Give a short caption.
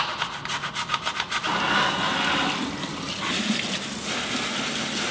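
A toothbrush scrubs the mesh of a dishwasher filter in fast, even strokes after a soft knock.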